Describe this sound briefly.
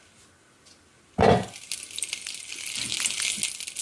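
Hot fat and water sizzling and bubbling in a non-stick pot, stirred with a wooden spoon, with many small knocks and ticks.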